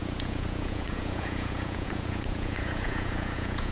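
Paddling a small boat: irregular light clicks and taps of the paddle and water against the hull, about six in four seconds, over a steady low hum.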